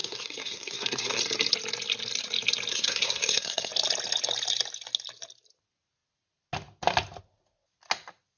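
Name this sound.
water tap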